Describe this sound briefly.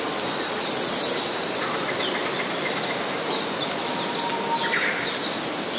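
Summer evening outdoor ambience beside a woodland pond: a steady low background rumble under a thin, continuous high insect tone.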